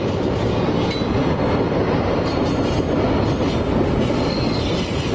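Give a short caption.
Double-stack container freight train rolling past, its well cars and wheels running steadily over the rails.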